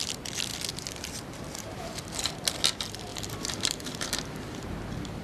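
Small clear plastic bag holding replacement transistors crinkling in the fingers as it is handled and opened: irregular crackles that die away about four and a half seconds in.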